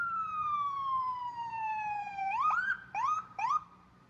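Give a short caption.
Ambulance siren: a loud wail falling slowly in pitch.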